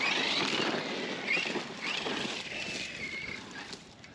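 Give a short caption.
Arrma Outcast 4S brushless RC truck driving over rough dirt and rocks, its electric motor whining up and down in pitch as it speeds up and slows, with tyre and gravel noise. A few sharp knocks as the truck hits rocks.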